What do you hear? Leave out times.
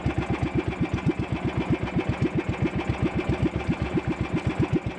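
Small fishing boat's engine running steadily with a fast, even chugging.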